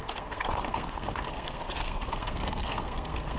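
Raleigh 29er mountain bike riding over railway ballast: tyres crunching on loose stones, with a rapid, irregular run of small knocks and rattles from the bike jolting, over a low rumble.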